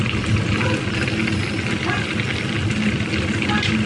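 Pot of Khmer korko soup boiling, a steady crackling bubble across the surface.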